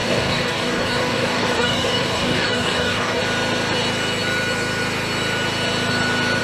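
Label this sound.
circular saw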